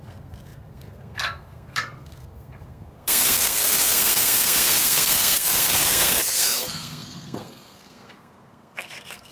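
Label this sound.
angle grinder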